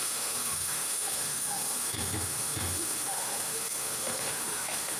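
Diced onions sizzling in hot oil in a frying pan, with a few knocks of a spatula against the pan while they are stirred.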